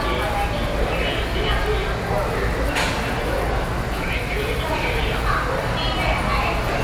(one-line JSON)
{"title": "Yilan Station, Yilan City - In the station lobby", "date": "2014-07-05 11:01:00", "description": "In the station lobby, Voice message broadcasting station, A lot of tourists\nSony PCM D50+ Soundman OKM II", "latitude": "24.75", "longitude": "121.76", "altitude": "12", "timezone": "Asia/Taipei"}